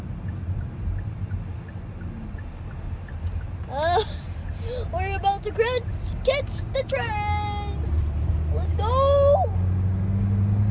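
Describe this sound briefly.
Car engine and road noise heard from inside the cabin as the car accelerates along the road.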